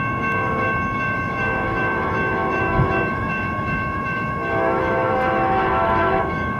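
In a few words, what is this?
train horn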